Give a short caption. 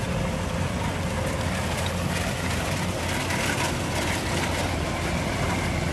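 Kubota DC-105X combine harvester's diesel engine and threshing machinery running under load while harvesting rice: a steady drone with a low hum and a steady whine.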